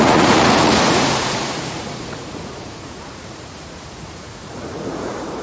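Ocean surf: the wash of breaking waves, loud at first, dying down to a low hiss midway, then building again near the end.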